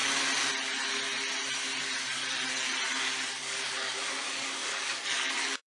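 Electric walk-behind floor scarifier running, its cutter drum grinding old coating off a deck surface: a steady harsh rasp over a low motor hum. It cuts off abruptly near the end.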